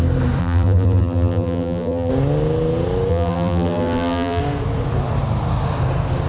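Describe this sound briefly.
Several car engines running as the cars drive off one after another, with a steady low rumble throughout.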